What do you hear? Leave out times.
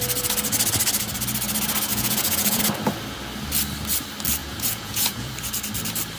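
Hand nail file being worked briskly back and forth against plastic nail tips, a dense run of quick scratchy strokes broken by a few short pauses.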